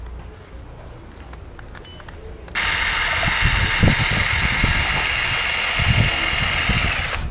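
Cordless drill motor starting about two and a half seconds in and running at a steady high whine, spinning a cable-tie whisk to stir paint in a can, then stopping shortly before the end.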